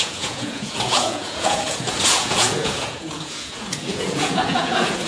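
Short rasping scrapes and scuffs of bare feet sliding on foam grappling mats as two wrestlers hand-fight standing, with faint voices in the background.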